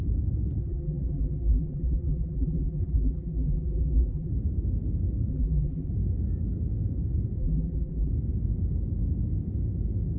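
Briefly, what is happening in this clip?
Steady low rumble of a jet airliner's engines and rushing air heard inside the cabin.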